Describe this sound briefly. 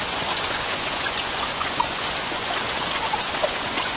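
Heavy rain on a tent roof, falling steadily, with scattered louder drop ticks.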